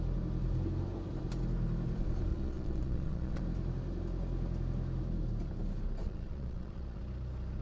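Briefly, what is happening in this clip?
A 4x4's engine idling.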